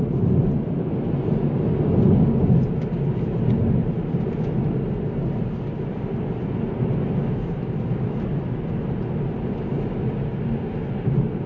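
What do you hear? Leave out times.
Kia Ceed SW's 1.5 T-GDI turbocharged four-cylinder petrol engine running under way, mixed with tyre and road rumble, while the car is driven on a road. A steady low rumble that swells slightly now and then.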